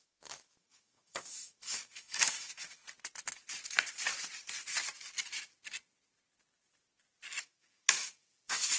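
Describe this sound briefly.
Paper leaflets rustling and crinkling as they are unfolded and leafed through by hand, in irregular bursts with short pauses and a few sharp clicks.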